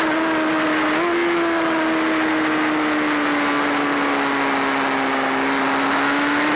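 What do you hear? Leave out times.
BMW S1000RR inline-four sportbike engine heard onboard at speed over steady wind rush.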